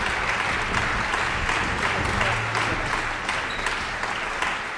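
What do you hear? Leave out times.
Concert hall audience applauding.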